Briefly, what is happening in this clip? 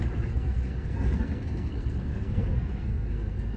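City bus driving.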